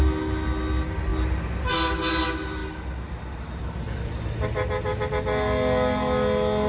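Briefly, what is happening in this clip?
Semi-truck air horns blowing over the low rumble of diesel engines.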